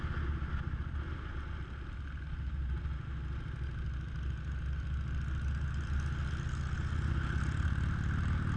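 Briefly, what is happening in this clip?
Motorcycle engine running steadily while riding, heard from on the bike with steady wind rush over the microphone.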